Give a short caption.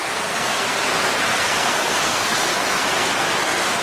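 Muddy floodwater of the swollen Abu River rushing past a bridge pier, a loud, steady churning rush of water.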